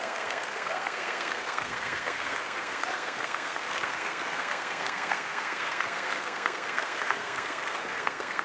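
Crowd applause: many hands clapping steadily.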